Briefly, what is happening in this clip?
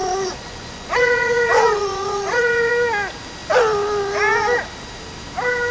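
Ariégeois scent hounds baying on a hare's trail.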